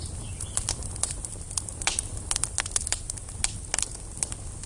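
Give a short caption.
Wood campfire crackling: irregular sharp pops and snaps from burning sticks over a low steady rumble.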